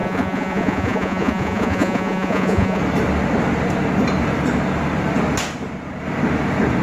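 Diesel engine of a Kobelco long-reach demolition excavator running steadily, with a few light metallic clinks and one sharp knock about five and a half seconds in.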